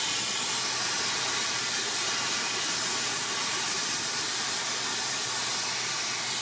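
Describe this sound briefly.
Southern Railway Merchant Navy class steam locomotive Clan Line blowing off steam from the top of its boiler while standing: a loud, steady hiss that holds at one level throughout.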